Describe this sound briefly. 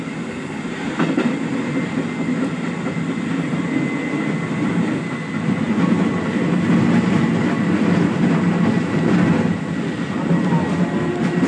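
Keikyu electric train pulling away and gathering speed, heard from inside the front car.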